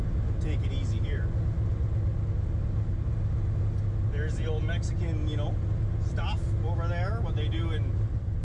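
Steady in-cabin drone of a 1981 Camaro Z28's swapped LQ4 6.0 V8 cruising at constant revs, with a man talking over it at times.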